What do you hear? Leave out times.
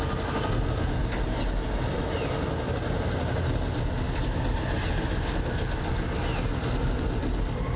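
A helicopter and a car running together in a loud, steady deep rumble, with a fast, even chopping in the upper hiss.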